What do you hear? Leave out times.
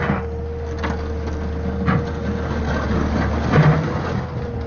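Heavy excavator diesel engine running steadily.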